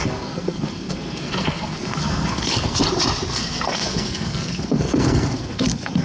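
Water sloshing and splashing beside a small boat as a long-handled dip net is worked through the canal water, with a few sharper splashes about two and a half seconds in and again around four and a half to five and a half seconds in.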